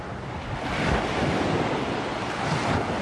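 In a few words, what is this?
ocean waves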